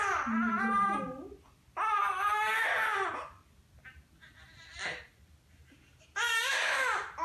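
Newborn baby crying: three loud, high-pitched wails with short pauses between them, the last one briefer and near the end.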